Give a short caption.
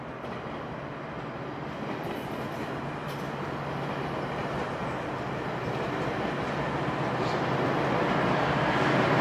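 GO Transit bilevel commuter train passing, its rumble growing steadily louder.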